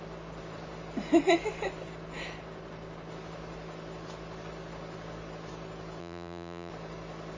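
A steady electrical or mechanical hum at one constant pitch. About a second in, a brief high pitched sound bends upward.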